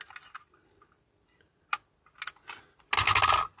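Small clicks and taps of two diecast metal toy Ford Transit vans being handled, then a short rattle of knocks about three seconds in as they are put down together on a cutting mat.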